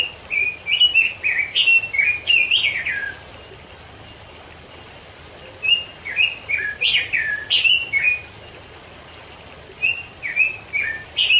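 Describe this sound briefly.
Male red-billed leiothrix (Pekin robin) singing.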